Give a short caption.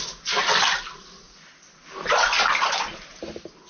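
Shallow cave water sloshing and splashing as a caver steps through it.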